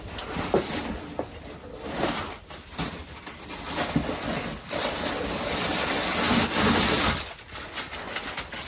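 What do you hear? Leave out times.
Clothes and paper rustling and crinkling as they are rummaged through and handled, in irregular spells with a few sharper crackles.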